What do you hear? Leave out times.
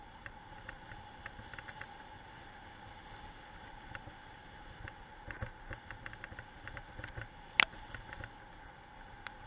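Wheels of a dog-drawn training rig rolling over a gravel road, with a steady rumble and many small clicks and rattles, heard through a camera mounted on the rig.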